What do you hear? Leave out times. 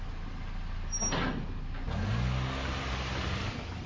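Small sedan's engine running at low revs while pushing a stripped pickup truck.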